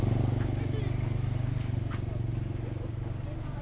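Motor vehicle engine running, a low steady hum that starts suddenly and slowly fades, with faint voices under it.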